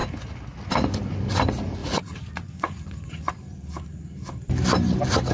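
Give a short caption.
Cleaver chopping lemongrass on a wooden chopping block.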